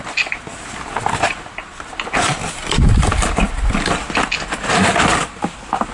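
A cardboard toy box being opened and a plastic-wrapped toy car taken out: scattered clicks and scrapes, a low thump with rustling about three seconds in, and another rustle around four and a half seconds in.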